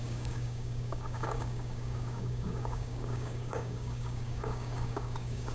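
A few faint clicks and light scrapes of a precision screwdriver working tiny screws in a MacBook Air's aluminium case, over a steady low hum.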